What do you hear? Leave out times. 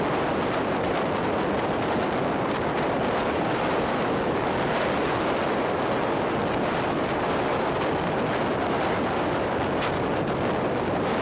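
Motorcycle riding at highway speed: steady wind rush over the microphone with engine and road noise beneath.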